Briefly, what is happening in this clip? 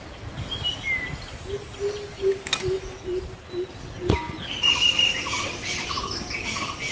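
Rural outdoor ambience: birds chirping and calling.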